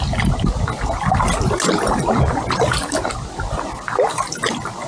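Kayak paddle strokes on calm lake water: the double-bladed paddle dipping in, with water trickling and dripping off the blades in small irregular splashes. A low rumble of wind on the microphone fades after about the first second.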